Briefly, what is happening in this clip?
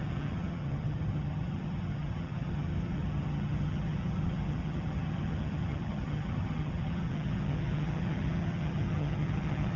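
Supercharged 5.4-litre V8 of a Ford F-150 SVT Lightning running on a chassis dyno at low, fairly steady engine speed.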